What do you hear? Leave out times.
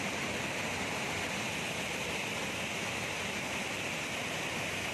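Steady roar of a large waterfall crashing onto rocks close by, a dense rush of white water.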